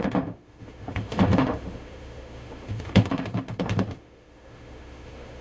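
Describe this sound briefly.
Live black sea bream thrashing in a landing net and onto a plastic cutting board: three bursts of rapid slaps and clatter.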